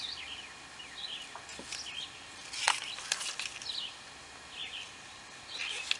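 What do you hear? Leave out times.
Small birds chirping over and over, with scattered rubbing and knocking noises from hands and a metal hand roller pressing a rubber keel guard strip onto a fiberglass hull.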